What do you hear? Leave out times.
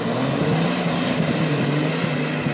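Jeep Cherokee XJ engine revving up and down as it drives through mud and standing water, with splashing.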